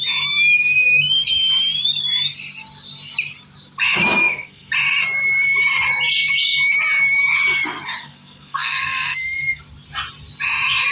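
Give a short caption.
Lesser sulphur-crested cockatoo chicks calling over and over with high, whistling screeches in runs with short pauses, the begging calls of nestlings reaching for a hand.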